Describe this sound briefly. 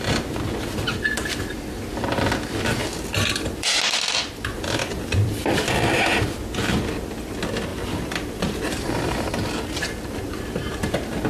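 Metal electrical box being pried and wrenched loose from a drywall opening.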